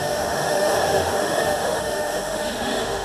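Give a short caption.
Slipper edge-grinding machine running: its motor hums steadily while foam flip-flop soles are pressed against the spinning wheel, adding a rough grinding hiss that comes and goes as each sole is worked.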